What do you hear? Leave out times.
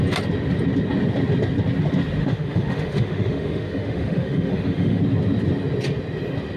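Passenger express train running along the line, heard from aboard: a steady rumble of wheels on the rails, with a few sharp clicks.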